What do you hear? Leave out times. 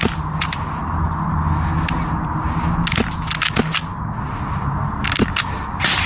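Airsoft gunfire: scattered sharp single cracks.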